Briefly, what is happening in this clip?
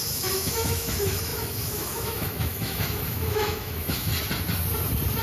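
Loaded grain hopper cars of a freight train rolling past: a steady rumble of wheels on the rails, with clicking and short, scattered squeals from the wheels.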